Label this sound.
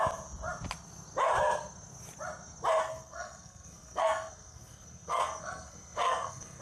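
dog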